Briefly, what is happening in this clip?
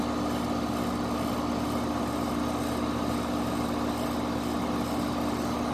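Carrier central air-conditioner outdoor condensing unit running: a steady hum from the compressor and the top-discharge condenser fan.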